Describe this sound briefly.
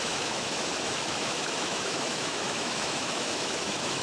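Shallow mountain stream rushing and splashing over small cascades between rocks: a steady, even rush of water with no let-up.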